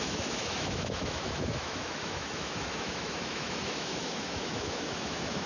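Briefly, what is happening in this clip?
Gulf of Mexico surf breaking and washing up the sand at the water's edge.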